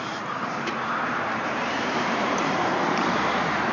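A car passing on the street: a steady hiss of tyre and engine noise that slowly grows louder.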